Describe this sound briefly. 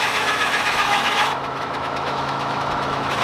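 Large Frick circular sawmill blade ripping a board off a squared log.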